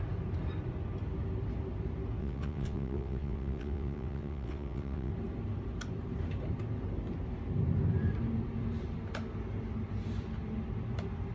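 Queensland Rail SMU 260 electric train running between stations, heard inside the carriage: a steady low rumble with a constant hum and scattered light clicks, swelling louder in the low rumble about eight seconds in.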